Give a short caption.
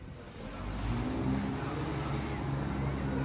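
Diesel engines of a CrossCountry Voyager diesel multiple unit running close by, a steady droning hum.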